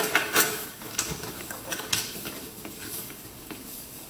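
A round metal multi-pin cable connector clinking and scraping against its socket as it is fitted into the control box: a few sharp metallic clicks in the first second, then lighter ticks.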